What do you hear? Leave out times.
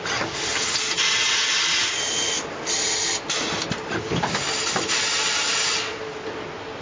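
Automated screwdriving station with pneumatic fixtures running a cycle.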